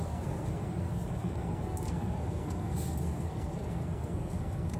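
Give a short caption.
Car interior noise while driving: a steady low engine and tyre rumble.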